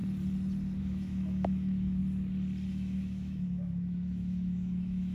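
A small ATV engine running at a steady pitch as the four-wheeler drives away over snow, growing slightly fainter. A single sharp click comes about one and a half seconds in.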